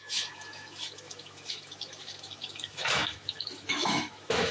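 Thick chicken karahi gravy simmering in a karahi, bubbles popping and plopping in the oily sauce: scattered small pops with three louder plops about three, four and four and a half seconds in, over a low steady hum.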